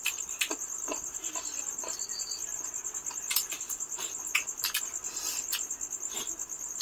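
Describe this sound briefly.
Crickets trilling steadily.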